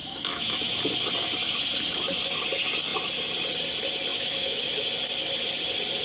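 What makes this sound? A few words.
water tap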